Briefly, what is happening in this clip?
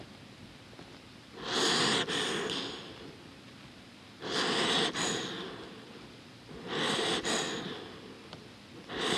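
Small dog breathing slowly and noisily through its nose as it rests, heard very close up.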